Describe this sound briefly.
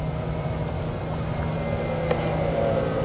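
Motor and propeller of a small foam radio-controlled model plane in flight: a whine that falls in pitch as it passes.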